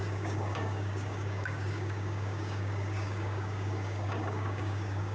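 Spatula stirring watery masala gravy in a nonstick saucepan, with a few light clicks and scrapes against the pan, over a steady low hum.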